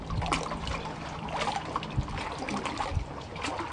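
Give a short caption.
Sea water lapping and splashing close by, small irregular splashes and trickles around inflatable paddleboards and a swimmer.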